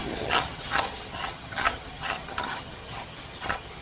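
Hand ratchet clicking in short strokes, roughly two sharp clicks a second at uneven spacing, as it runs a harmonic balancer puller's bolt in against the crank snout.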